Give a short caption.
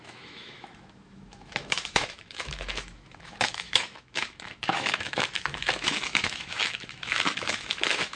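Clear plastic cellophane wrap being peeled off a perfume box and crumpled in the hands.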